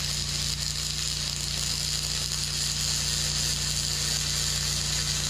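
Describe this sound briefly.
Arc welding on an aluminum plate boat deck: a steady hiss of the welding arc over a low electrical hum.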